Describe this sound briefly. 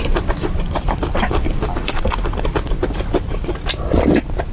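Close-miked eating: biting into and wetly chewing soft food taken from a spicy broth, with sharp irregular mouth clicks and slurps throughout.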